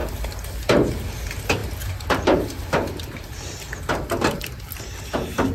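Puppy playing on her back on a couch, mouthing and pawing at a person's hand: faint, irregular scuffles, rustles and soft knocks against the cushions.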